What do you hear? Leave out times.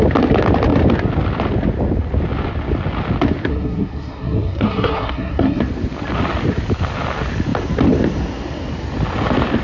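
Aerial fireworks going off.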